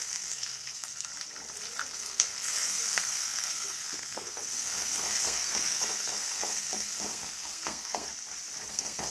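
Chopped onions sizzling in hot oil in a metal kadai, just added to a tempering of peanuts, dal, mustard and cumin, while a steel spatula scrapes and taps the pan as they are stirred. A sharp click about two seconds in.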